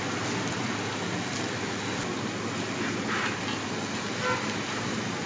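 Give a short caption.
Crepe batter and melting butter sizzling on a hot round crepe griddle, a steady hiss.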